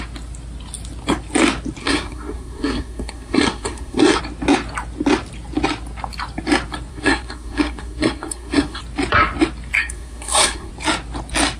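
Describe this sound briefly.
Close-up chewing of crunchy raw vegetables: a quiet stretch.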